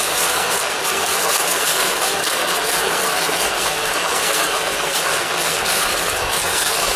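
Thin clear plastic bag crinkling and rustling in the hands as it is handled and opened: many brief, irregular crackles over a steady background hiss.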